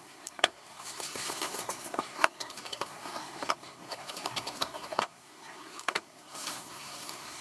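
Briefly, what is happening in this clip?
Large tailor's shears cutting through jacket fabric on a cutting table, trimming about 1 cm off: a run of irregular sharp snips with fabric rustle.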